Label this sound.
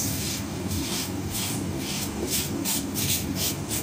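safety razor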